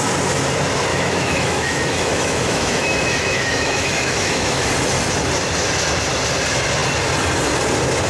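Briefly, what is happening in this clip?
Freight train's boxcars and autorack cars rolling past close by: steel wheels on the rails making a steady, loud rumble that doesn't let up.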